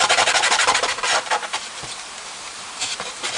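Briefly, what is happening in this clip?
Charcoal scratching and rubbing on paper close to the microphone.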